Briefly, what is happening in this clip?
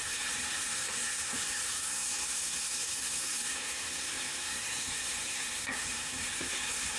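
Hamburger steak patties sizzling steadily in oil in a skillet while they are turned with a metal spatula.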